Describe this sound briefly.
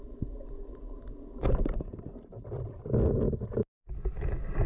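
Water sloshing and splashing close to the microphone as a spearfisher in a wetsuit moves at the water's surface and at the edge of a murky lake, with a few sharp knocks.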